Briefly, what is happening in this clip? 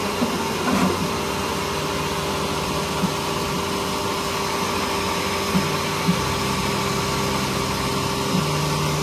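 Bambu Lab X1 Carbon 3D printer running a print: a steady whir of its fans.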